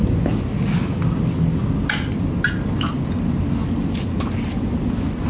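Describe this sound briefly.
A small metal can of wet cat food knocked against a plastic tray a few sharp times to tip the food out.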